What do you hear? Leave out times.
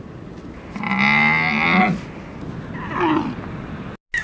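Giant panda bleating.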